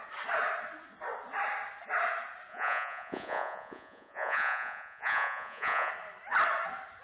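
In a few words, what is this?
dog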